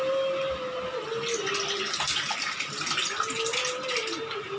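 Whey from lemon-curdled milk pouring out of a steel pot through a muslin cloth and strainer into a bowl: a steady splashing stream of liquid as the chhena is strained off.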